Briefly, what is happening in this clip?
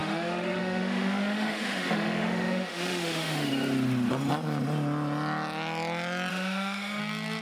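Lancia Fulvia rally car's narrow-angle V4 engine running hard, its revs rising and falling with the throttle.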